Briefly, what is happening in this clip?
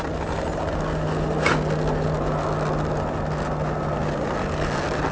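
A steady low motor hum.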